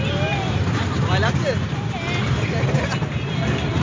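Fairground ride running with a steady low rumble, under a hubbub of riders' voices and shouts.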